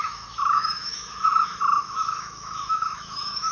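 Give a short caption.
Outdoor bird and insect chorus.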